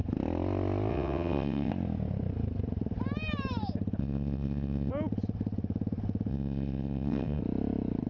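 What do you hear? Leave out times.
Small single-cylinder dirt bike engine running close by, revving up and easing off several times.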